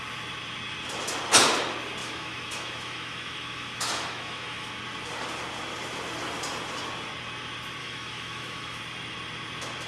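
Two sharp knocks from work on a steel band saw blade at a saw filer's bench: the first loud with a short ring, the second about two and a half seconds later and softer, over a steady shop hum.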